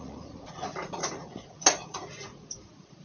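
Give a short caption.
Sewing machine running seams in spells, speeding up and slowing down, with short pauses between runs.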